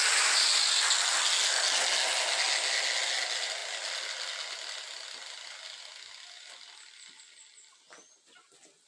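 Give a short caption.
Angle grinder running.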